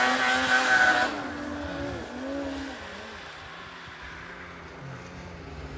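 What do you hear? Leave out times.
2002 Ski-Doo MXZ 800 snowmobile's two-stroke twin engine revving up and down repeatedly.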